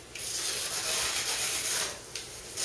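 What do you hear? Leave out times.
Glossy magazine paper rustling and hissing as a freshly sharpened Kershaw folding knife slices through it, a paper-cutting test of the edge: two short cuts.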